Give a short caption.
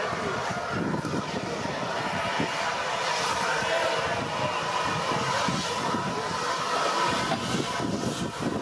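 Fire extinguishers hissing as they are sprayed on a race car fire.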